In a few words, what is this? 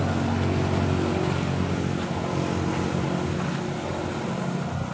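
engine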